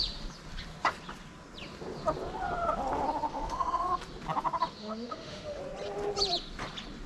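Chicken clucking: a run of short, bending calls through the middle, with a few sharp clicks around them.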